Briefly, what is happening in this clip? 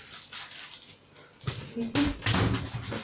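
Quick scuffing and tapping.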